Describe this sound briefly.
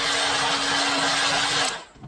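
Heat gun blowing hot air onto the phone's screen to soften its adhesive.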